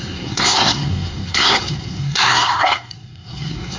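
A large spoon stirring thick soya-bean and tomato stew in a big metal pot: three wet scraping strokes about a second apart, with a faint frying sizzle between them and a short lull near the end.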